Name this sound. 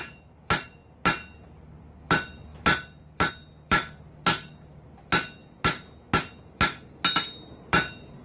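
hammer on anvil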